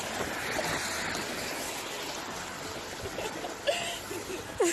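Steady rushing hiss of a car's tyres on the wet, slushy road, with a few short cries that bend in pitch near the end.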